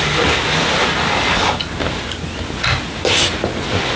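Roberts rolling carpet tucker's nylon wheels rolled along the carpet edge against the skirting board, a steady rubbing scrape for about two seconds. A sharp knock follows near three seconds in.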